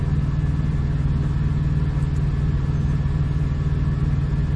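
Semi truck's diesel engine heard from inside the cab, a steady low rumble at an even pace, which cuts off abruptly near the end.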